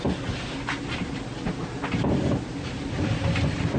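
A handful of short, dull knocks and bumps over low room noise, the loudest a pair about two seconds in, like things being handled or a cupboard or door being moved off to the side.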